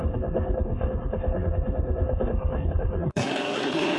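Two-stroke chainsaw engine idling with a fast, even low pulsing. A little over three seconds in, it cuts abruptly to a chainsaw running faster with a steady higher whine.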